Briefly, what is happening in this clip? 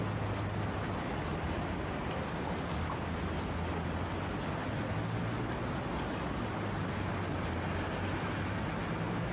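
Steady rain falling, with scattered individual drop ticks.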